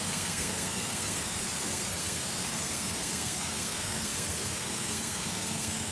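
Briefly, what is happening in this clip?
Soybean cleaning line machinery running.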